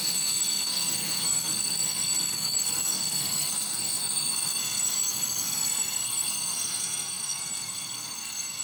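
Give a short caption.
Freight train of high-sided open wagons rolling past, wheels rumbling on the rails.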